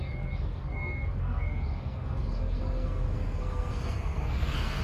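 Outdoor background: a low steady rumble with faint bird chirps, and three short, evenly spaced high beeps in the first two seconds.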